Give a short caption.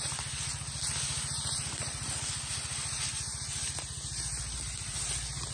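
Herbicide hissing from the nozzle of a high-pressure hose sprayer, steady, with a low hum underneath.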